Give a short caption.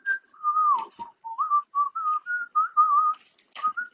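A man whistling a wandering tune to himself while scissors snip through paper in several short runs of cuts.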